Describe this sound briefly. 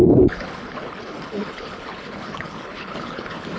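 Creek water heard underwater.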